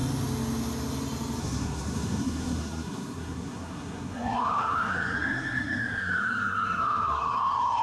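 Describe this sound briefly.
Fire engine pumper responding.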